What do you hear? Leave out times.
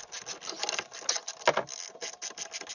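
A hand ratchet clicking in quick, rapid runs as it drives the screws that fasten a door handle to a glass door.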